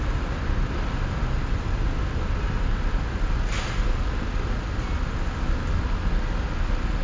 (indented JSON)
{
  "title": "Traffic and repairs in the pavement",
  "latitude": "41.39",
  "longitude": "2.15",
  "altitude": "71",
  "timezone": "Europe/Madrid"
}